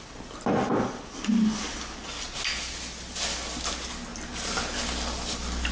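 Someone eating tteokbokki: quiet chewing and mouth sounds, with two sharp knocks close together about a second in, the loudest sounds here, and a few fainter clicks after.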